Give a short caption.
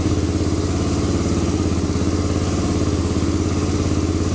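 Honda ATC 350X three-wheeler's single-cylinder four-stroke engine running on its freshly fitted reconditioned Keihin carburetor.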